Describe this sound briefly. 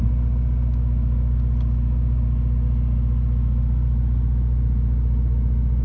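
Ferrari SF90 Stradale's 4.0-litre twin-turbo V8 idling steadily, a low, even rumble with no revving.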